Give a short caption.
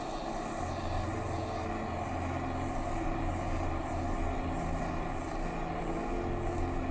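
Acetylene torch flame running with a steady rushing hiss as it heats pewter in a ceramic crucible.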